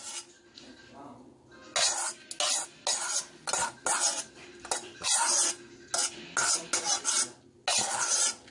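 A metal spoon scraping and clinking against a stainless steel mixing bowl in a run of short, irregular strokes, scooping out the last of the egg salad.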